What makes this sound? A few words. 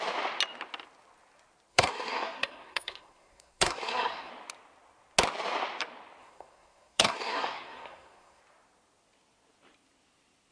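pistol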